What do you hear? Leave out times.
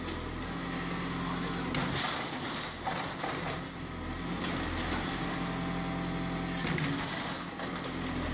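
JCB 4CX backhoe loader's diesel engine running under load while its backhoe bucket digs through broken asphalt and soil, with scrapes and knocks of the bucket on rubble now and then.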